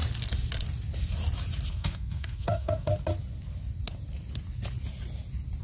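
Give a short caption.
Rustling, crackling and snapping as a bamboo grove is worked through on foot, with dry leaves and bamboo stems being handled and bamboo shoots being broken off.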